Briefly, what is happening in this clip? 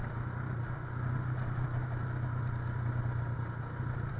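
Motorcycle engine running steadily at low speed while the bike is ridden slowly, heard from the rider's position.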